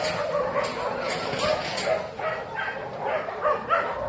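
A dog yipping: a rapid string of short calls, two or three a second.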